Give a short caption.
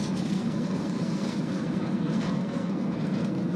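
Steady low rumble inside the cabin of an Airbus A321 rolling along the runway just after landing, from the engines and the wheels on the tarmac. A few faint clicks and rattles sound over it.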